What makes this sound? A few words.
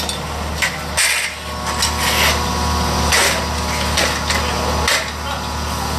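plastic crates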